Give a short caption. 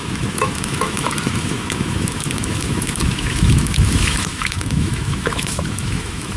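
Wood campfire crackling with scattered sharp pops, while a metal ladle scoops soup from a pot and clinks against an enamel bowl.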